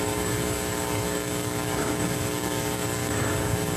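Steady electrical mains hum with a buzzy row of overtones, even in level throughout.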